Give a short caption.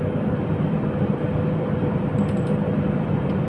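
Steady electrical hum and hiss with a few faint, scattered clicks of a computer keyboard and mouse as values are typed in.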